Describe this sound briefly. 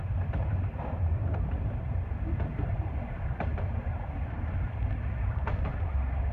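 Diesel railcar running along single track: a steady low engine and running rumble with wheel noise on the rails and occasional rail-joint clicks.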